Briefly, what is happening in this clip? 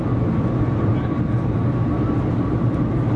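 Loud, steady rumble inside the cabin of the Shanghai Maglev train running at over 400 km/h, with a thin whine that edges up slightly in pitch as the train accelerates toward 430 km/h.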